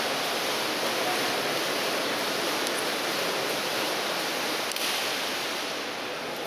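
Steady wash of indoor swimming-pool noise during a backstroke race: water splashing and churning, blended with the general hubbub of the pool hall.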